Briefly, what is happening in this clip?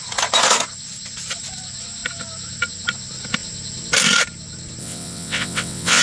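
Knocks and clatter of work around a two-wheel walking tractor.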